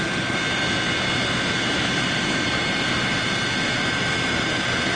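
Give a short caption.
Boeing 737-200's Pratt & Whitney JT8D turbofan engines running steadily on the ground, a high whine of several held tones over a rushing hiss.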